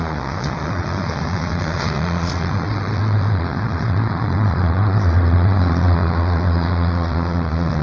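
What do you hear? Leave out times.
Steady road traffic noise.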